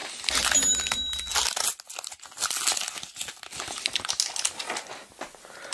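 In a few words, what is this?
foil wrapper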